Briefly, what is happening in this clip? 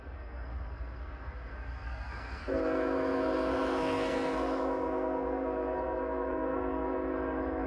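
Multi-chime air horn of Union Pacific 2676.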